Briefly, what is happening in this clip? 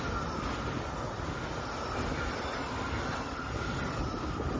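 Intermodal freight train of container and truck-trailer wagons rolling past at speed: a loud, steady rumble of wheels on rail with a high ringing tone held over it and faint rhythmic clicks from the wheels.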